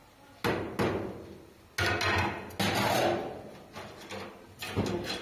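A series of sharp knocks or bangs at uneven intervals, about half a dozen, each dying away quickly.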